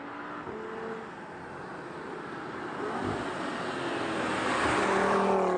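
Audi TT RS with sports exhaust accelerating up to and past the listener, its five-cylinder engine note climbing and growing steadily louder to a peak about five seconds in, then dropping in pitch and fading as it goes by.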